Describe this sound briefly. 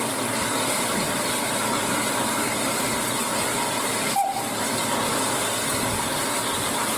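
Steam tank locomotive pulling its train slowly away, with a steady hiss of steam.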